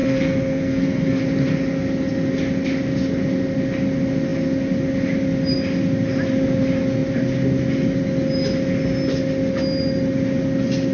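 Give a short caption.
Automatic tunnel car wash machinery running: a steady hum holding two constant tones over a low rumble, as the cloth brushes work over a car. Scattered short clicks and knocks.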